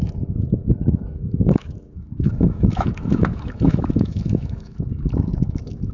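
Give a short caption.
Wind buffeting the microphone over waves slapping against a small wooden outrigger boat's hull, an irregular low rush with uneven surges.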